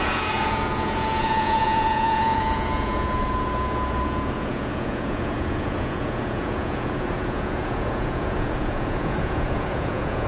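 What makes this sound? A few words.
rumble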